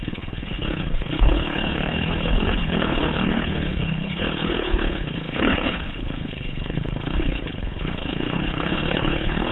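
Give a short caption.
Dirt bike engine revving up and down continuously as it is ridden along a trail, heard from the rider's position. There are a few sharp knocks along the way.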